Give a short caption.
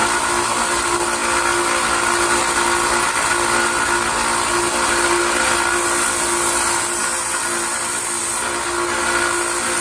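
Harbor Freight 1x30 belt sander running steadily with a constant motor hum while a hatchet's edge is ground on the belt.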